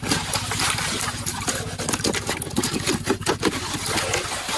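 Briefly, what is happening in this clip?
Water sloshing as a small plastic bottle is worked in a basin of muddy water, under a low rumble.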